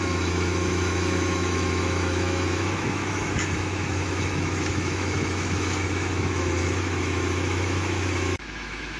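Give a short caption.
Komatsu PC210 excavator's diesel engine running under load as it works.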